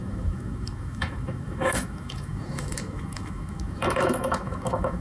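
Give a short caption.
Scattered small metallic clicks and taps as a brass Lockwood padlock is taken apart: tiny brass lock pins and springs handled in a parts tray and a slim tool working in the lock cylinder.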